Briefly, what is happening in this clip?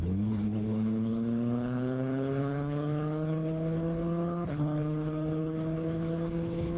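Yamaha MT-09's three-cylinder engine running through a Revoc SP carbon full exhaust system while riding at speed. The engine note holds or slowly rises.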